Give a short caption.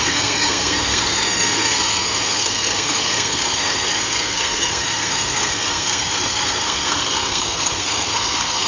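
Sawmill bandsaw running and ripping a teak log, a steady loud whine and hiss of blade in wood.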